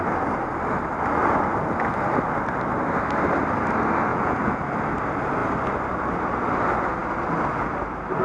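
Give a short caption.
Steady rush of wind over a moving cyclist's camera microphone, mixed with passing road traffic and tyres on a wet road.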